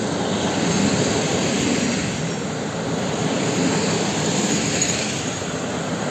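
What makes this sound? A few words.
train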